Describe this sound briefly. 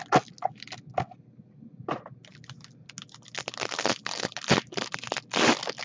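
Foil trading-card pack wrapper being torn open and crinkled by hand, with some handling of the cardboard box.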